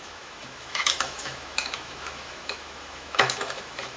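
Light clicks and taps of hard plastic as a Kirby Avalir vacuum's switch part is handled and pushed into the vacuum's body: a few clicks about a second in, single ticks after, and a louder cluster of clicks near the end.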